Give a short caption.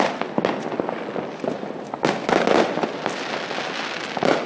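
New Year's fireworks and firecrackers going off.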